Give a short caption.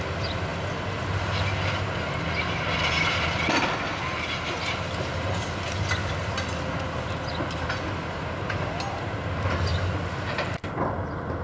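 Demolition excavator's diesel engine running steadily under hydraulic load while its demolition shear chews into a concrete floor slab. About four sharp cracks and crunches of breaking concrete stand out over the drone.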